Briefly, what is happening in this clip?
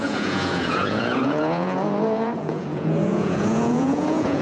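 BMW E36 coupé competition cars' engines revving hard, the pitch climbing and dropping over and over as the throttle is worked through the slalom, with tyres skidding on wet tarmac.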